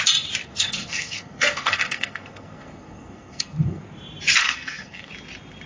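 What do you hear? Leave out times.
Metal skewer and tongs clinking and scraping against a steel bowl as chunks of grilled chicken are slid off the skewer and moved about.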